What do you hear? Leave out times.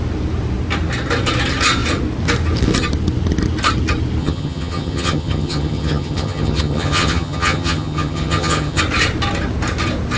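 Pet American crows and a magpie making scattered short clicks and ticks, some in quick clusters.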